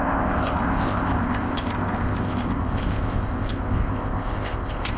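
Microfibre cloth rubbed back and forth across a tabletop by a gloved hand, wiping off spray-paint overspray. The rubbing is scratchy with many light ticks, over a low steady hum.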